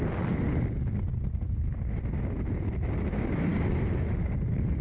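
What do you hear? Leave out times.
Freefall wind rushing over the camera microphone during a tandem skydive.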